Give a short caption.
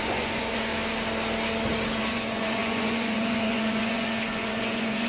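Hydraulic cardboard baler running: a steady machine hum with a constant droning tone, from its hydraulic power unit.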